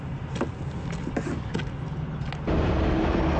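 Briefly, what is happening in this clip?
Diesel engine of a skid steer loader running steadily under load, with a hydraulic whine that comes and goes as the bucket is worked to push logs.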